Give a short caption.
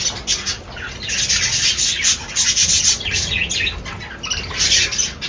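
A flock of budgerigars chattering, chirping and squawking, the busy chatter coming in waves with a few short, quieter lulls.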